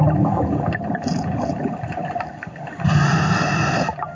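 A scuba diver breathing through a regulator underwater. A low bubbly rumble of exhaled air comes first, then about three seconds in a hissing inhale through the regulator lasts about a second.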